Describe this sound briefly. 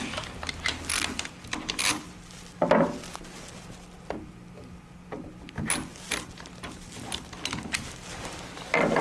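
Clear plastic model of a quick-jaw-change lathe chuck being worked by hand with a T-handle wrench: a string of irregular clicks, knocks and small rattles as the wrench is turned and a jaw is put back into the chuck.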